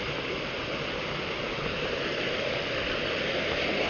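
Small woodland brook running over rocks: a steady rushing hiss.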